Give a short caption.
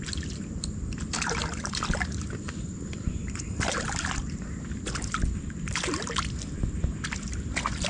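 Water splashing and sloshing in irregular bursts as a hooked fish thrashes at the surface in the shallows, close to the bank.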